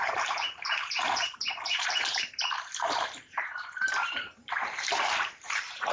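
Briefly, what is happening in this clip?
Shallow muddy water sloshing and splashing as hands grope inside a bamboo polo fish trap pressed into the water, feeling for the fish caught under it.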